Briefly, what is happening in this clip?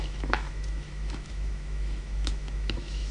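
Red adhesive vinyl sheet being unrolled and handled: soft rustling with scattered small clicks and crinkles over a steady low hum.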